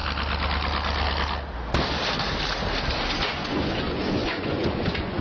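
A car's engine hum under rough, wind-like noise, then one sharp bang about one and a half seconds in as the car hits a burning refrigerator at speed. Rough noise with scattered crackles carries on after the impact.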